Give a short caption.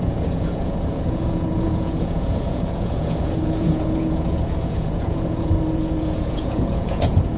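Boat's outboard motor running steadily, mixed with water wash and wind on the hull.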